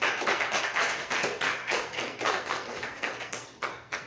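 A small audience clapping, with separate claps still distinct, stopping just before four seconds in.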